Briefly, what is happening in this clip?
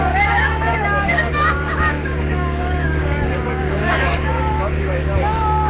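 An engine running with a steady low hum, under several people's overlapping voices.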